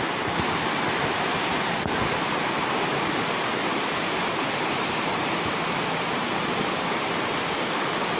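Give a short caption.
Steady rushing wind noise.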